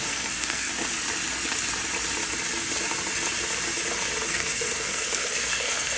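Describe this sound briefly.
Kitchen faucet running steadily into a sink basin while the water drains freely down the plughole: the drain line is clear and draining faster than the tap fills it.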